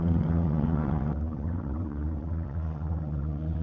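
Light single-engine propeller planes droning overhead: a steady piston-engine hum with a pulsing low note. The drone changes abruptly about a second in, as one plane's sound gives way to another's.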